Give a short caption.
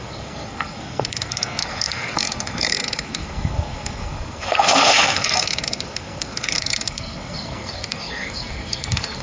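Carp splashing at the pond surface close to the bank while feeding at a floating bait.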